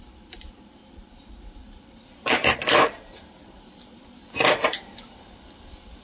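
Small scissors and a paper cutout being handled: two short clusters of sharp clicks and paper rustles, about two and a half seconds in and again about two seconds later.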